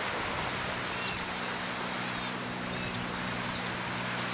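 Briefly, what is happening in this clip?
Steady wash of ocean surf.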